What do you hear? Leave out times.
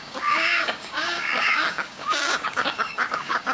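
Ducks quacking over and over in a dense chorus of overlapping calls, with chickens clucking among them.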